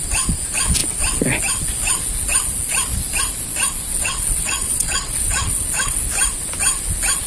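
White-breasted waterhen (ruak-ruak) call: a short, falling note repeated evenly about three times a second, over a steady high hiss.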